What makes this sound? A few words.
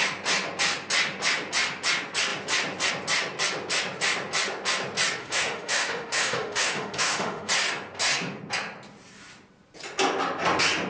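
hand tool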